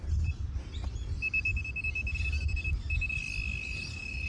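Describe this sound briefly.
A serrated hand digging trowel scraping and chopping into soft soil.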